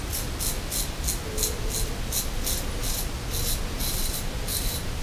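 Portland Razor Co. Sprite straight razor scraping through lathered stubble on the second pass, in short quick strokes about three a second, one a little longer about four seconds in. Faint.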